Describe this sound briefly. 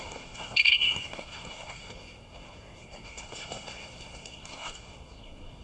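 A dog wading and splashing through shallow, muddy swamp water.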